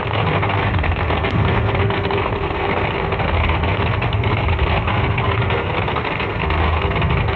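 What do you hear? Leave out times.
Fireworks going off in a dense, continuous crackle over a low rumble.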